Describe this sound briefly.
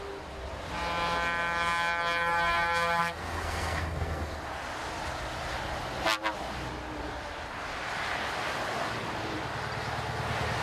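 A convoy of heavy trucks drives past with engine and tyre noise.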